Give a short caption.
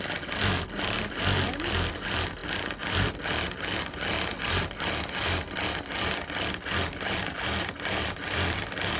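Longarm quilting machine stitching, its needle running in fast, even strokes as it sews back and forth across the fabric.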